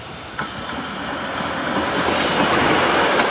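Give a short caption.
Ex-Bielefeld eight-axle articulated tram passing close by on its departure.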